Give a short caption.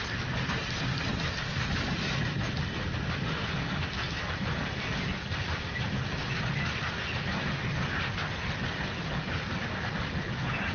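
A long freight train of open coal wagons rolling past on the rails, wheels rumbling with scattered clicks.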